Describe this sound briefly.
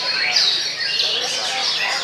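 White-rumped shamas (murai batu) singing together: many rapid, varied phrases overlapping with no pause.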